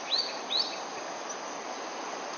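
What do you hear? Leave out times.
Outdoor morning ambience: a steady background hum with a constant high insect drone, over which small birds give scattered short chirps.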